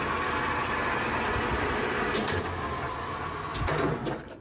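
Kearney & Trecker 420 TF-17 horizontal milling machine running with its horizontal spindle turning at 554 RPM, a steady mechanical drone. Two sharp clunks come about two and a half and four seconds in, and the running then dies away near the end.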